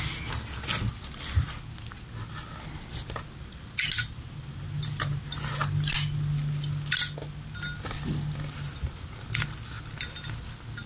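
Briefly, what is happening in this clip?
Brushed-chrome Zippo 200 lighter's hinged metal lid being flipped open and snapped shut over and over.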